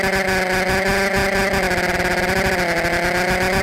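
Electric motors and propellers of a small radio-controlled aircraft, heard loud through its onboard camera's microphone: a steady buzz of several pitched tones with wind rush, the pitch dipping briefly about three seconds in and coming back up.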